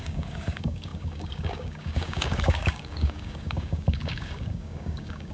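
Irregular clicks, knocks and rustling from a fishing rod and reel being handled and wound while a fish is reeled in, over a steady low rumble.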